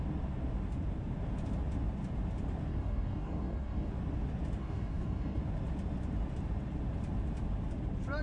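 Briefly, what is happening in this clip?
Steady drone of a semi truck's engine and road noise heard inside the cab while cruising on the highway.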